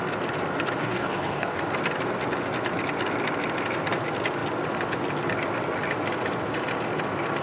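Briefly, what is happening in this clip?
HO scale model freight train rolling past on its track: a steady whirring clatter of small metal wheels on the rails, with fast fine ticking and a faint steady whine.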